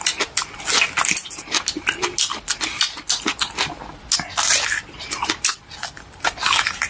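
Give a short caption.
Close-up chewing of cooked beef on the bone: wet smacking and many small irregular mouth clicks, with occasional gnawing at the meat.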